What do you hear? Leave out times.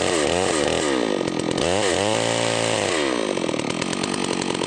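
Holzfforma G660, a roughly 92 cc two-stroke clone of the Stihl 660, running loud at high revs as it cuts into a standing tree. Its engine pitch drops away and climbs back several times as the throttle and the load in the cut change.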